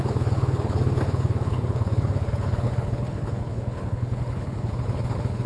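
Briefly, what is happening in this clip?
ATV engine running steadily under way.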